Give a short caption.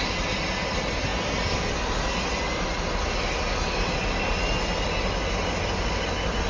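Rebuilt Merchant Navy class steam locomotive 35028 Clan Line working through the station.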